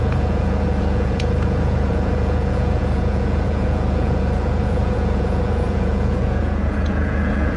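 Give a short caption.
Volkswagen Vanagon T3 engine idling steadily, heard through the van's open side door, with a few faint clicks.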